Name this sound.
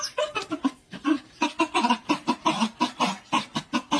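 dog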